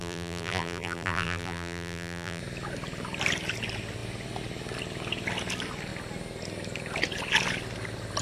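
Kayak paddle strokes in lake water: a few splashes and drips, several seconds apart, over a steady low hum.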